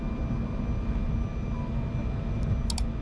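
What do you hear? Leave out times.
Cabin noise of an Embraer E195 jet taxiing.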